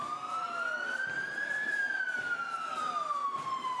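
Emergency vehicle siren wailing, its pitch rising slowly to a peak about two seconds in and then falling away.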